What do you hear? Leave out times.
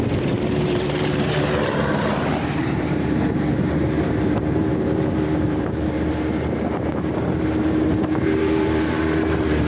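A motorboat's engine running steadily with a constant hum, over a rush of water and wind on the microphone.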